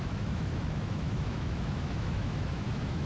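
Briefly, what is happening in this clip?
Heavy rain falling: a steady, dense hiss with a deep rumble underneath and no separate drops or gusts standing out.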